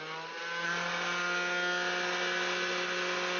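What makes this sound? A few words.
CNC router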